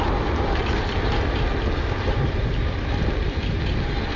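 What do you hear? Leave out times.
Riding noise picked up by a bike-mounted GoPro: a steady wind rumble on the microphone, with tyre noise and the bike rattling and clicking over the road surface.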